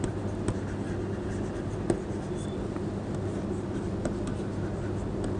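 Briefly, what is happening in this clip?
Pen stylus tapping and scratching on a tablet screen while handwriting, irregular small clicks, over a steady low hum.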